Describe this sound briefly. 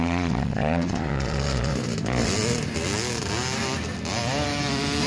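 Dirt bike engines revving, their pitch rising and falling again and again as the off-road motorcycles ride past.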